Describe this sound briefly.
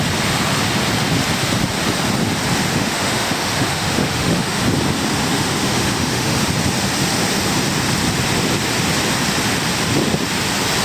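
Sea surf breaking and washing up the sand in a steady, loud wash, with wind rushing over the microphone.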